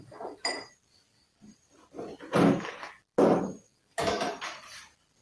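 Objects handled and set down on a wooden tabletop, a plastic power strip and tubing among them: a few separate knocks and thuds with short gaps between, the loudest about three seconds in.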